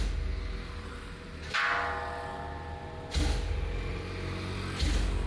聖福宮, Zhongli Dist. - Bells and drums
In the square of the temple, Bells and drums, traffic sound